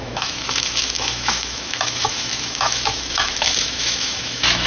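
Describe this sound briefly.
Cooking in a frying pan.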